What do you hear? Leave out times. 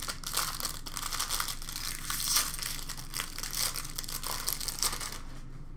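Baseball card packs being torn open and their wrappers crinkled, with light clicks and rustles of cards being handled.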